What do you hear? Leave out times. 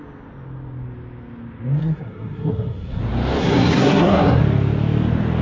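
Several sports cars accelerating hard away one after another, each engine's pitch climbing through a gear and dropping at the shift, with a few sharp cracks in between.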